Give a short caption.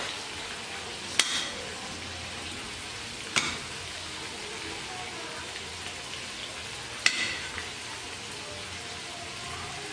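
A cleaver on a round wooden chopping block.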